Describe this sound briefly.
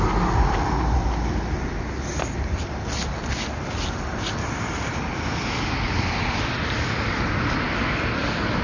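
Outdoor storm ambience.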